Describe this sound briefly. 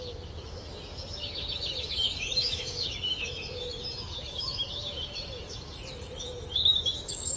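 Several songbirds singing.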